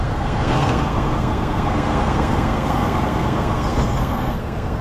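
A small road vehicle riding along a street, its engine running steadily under a constant rush of road and wind noise.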